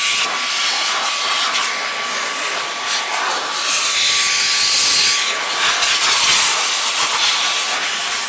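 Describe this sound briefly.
McKee's 37 Mini Car Dryer, a hose-fed blower, running and blasting air to blow water out of an engine bay.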